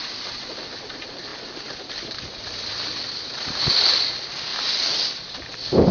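Skis sliding and scraping over groomed snow, with wind rushing across the camera microphone; the hiss swells a few times as the skier turns. A brief low burst comes near the end.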